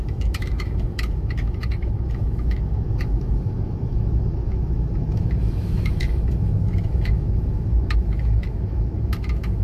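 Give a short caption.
Cabin noise of a car driving slowly: a steady low rumble of engine and road, with scattered light clicks and rattles.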